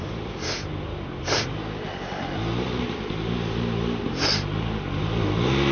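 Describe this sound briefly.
Off-road motorcycle engine approaching through the woods, growing steadily louder, its revs rising and falling as it rides the trail. A few short sharp clicks are scattered through.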